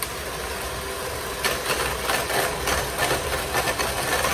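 Electric mixer running in a bowl of egg, cocoa and sugar batter, a steady motor hum. From about two seconds in, its beaters clatter more busily.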